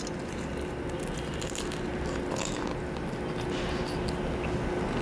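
Close-up biting and chewing of crispy fried chicken (Jollibee Chickenjoy): a few short crunches of the breading, spaced about a second apart, over steady background noise.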